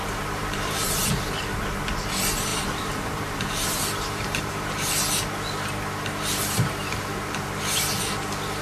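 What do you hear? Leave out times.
1000-grit stones of a Wicked Edge guided sharpener stroked along the edge of a clamped Hogue EX-03 knife blade.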